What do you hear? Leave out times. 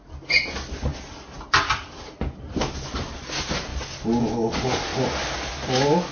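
A large cardboard guitar shipping box being opened by hand: scattered knocks and clicks of the flaps.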